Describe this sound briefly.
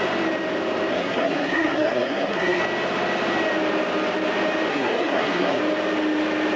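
Menck M260 cable excavator's diesel engine running steadily under load.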